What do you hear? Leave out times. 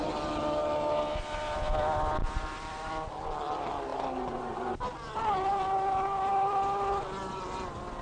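Racing saloon car engines held at high steady revs, a buzzing note that drops in pitch now and then as cars go past, with a few abrupt changes in the sound.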